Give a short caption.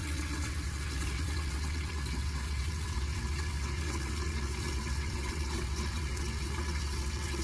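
A stream of water from a hand-held tap nozzle pours and splashes into the stainless steel upper tank of a gravity water filter, filling it around the ceramic filter candles, over a low steady hum.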